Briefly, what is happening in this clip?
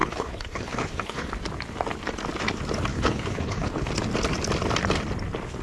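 Mountain bike riding over a rough trail: a continuous clatter of tyres on stones and the bike rattling, with wind on the microphone.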